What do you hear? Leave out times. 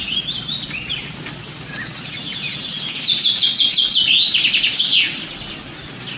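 Wild songbirds calling and singing over a steady low background hum.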